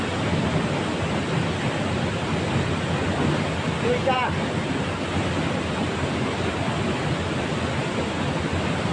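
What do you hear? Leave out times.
Steady rush of a mountain stream's flowing water.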